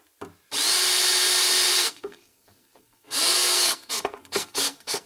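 DeWalt cordless drill driving a screw through a steel drawer slide into a plywood cabinet side. There is one long run of about a second, with the motor pitch rising as it spins up, then a shorter run, then a string of quick trigger blips as the screw is seated.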